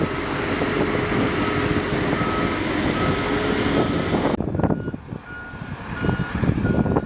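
Heavy military vehicle's engine running while its reversing alarm beeps over and over, about one and a half beeps a second. About two thirds of the way in the sound cuts abruptly to a quieter, more distant take where the reversing beeps go on, a little faster.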